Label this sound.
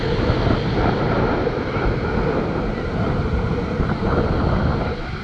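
wind and surf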